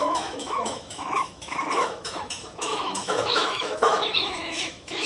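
Pinscher puppies yapping and squealing as they play-fight, the short cries following one another almost without pause.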